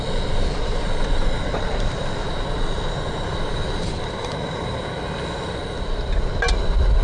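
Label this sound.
background noise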